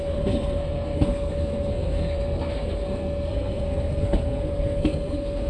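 Indian Railways Garib Rath express train running at speed: a steady rumble of wheels on the rails, a constant high whine, and a few sharp clicks.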